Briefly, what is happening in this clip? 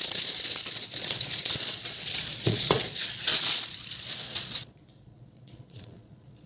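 Clear plastic bag crinkling as it is pulled off a new computer power supply.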